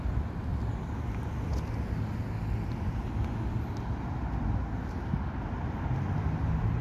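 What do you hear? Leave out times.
Road traffic on a wet city street, with cars passing.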